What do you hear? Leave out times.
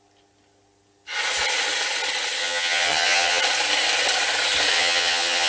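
Chicken drumsticks sizzling in hot olive oil in a frying pan.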